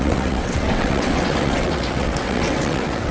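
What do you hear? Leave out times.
Heavy rain pouring down in a thunderstorm, a steady wash of noise over a low rumble.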